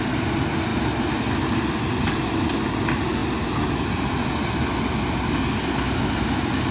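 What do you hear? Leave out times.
Diesel engines of JCB 3DX backhoe loaders running steadily under load while the machines dig with their backhoe arms.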